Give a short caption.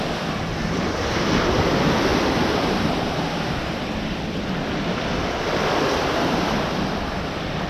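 Small ocean waves breaking and washing up on a sandy shore.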